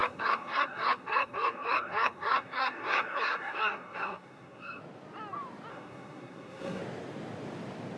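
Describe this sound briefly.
Birds calling over a steady wash of surf.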